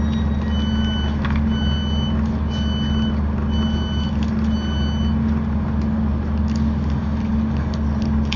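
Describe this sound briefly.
Train door-closing warning.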